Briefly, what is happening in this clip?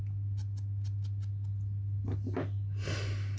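Light, quick tapping of a handheld ink blending tool dabbed around the edge of a small paper disc, a dozen or so soft clicks.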